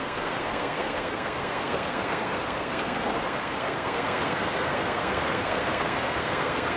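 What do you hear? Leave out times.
Shallow river water rushing steadily over rocks: the River Wye flowing past the stepping stones.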